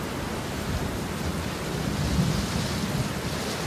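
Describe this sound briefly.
Steady heavy rain.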